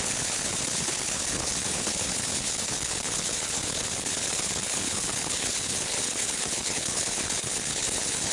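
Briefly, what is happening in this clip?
A 'Power Point' fountain firework lying on the ground, spraying a jet of sparks with a steady hiss and dense, rapid crackling, unbroken and even in loudness.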